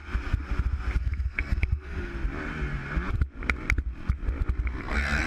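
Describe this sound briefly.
Motocross bike's engine heard from the onboard camera, revving up and falling back again and again as the rider accelerates and shifts around the track, over a heavy low rumble on the microphone.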